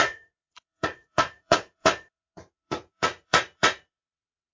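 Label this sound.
hammer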